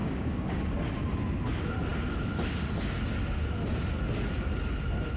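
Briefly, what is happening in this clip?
New York City subway train moving along the track, its wheels clicking over rail joints again and again, over a steady rumble and a steady high whine.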